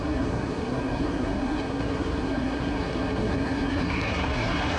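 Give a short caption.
Turbofan engines of a twin-engine business jet rolling on the runway at high power.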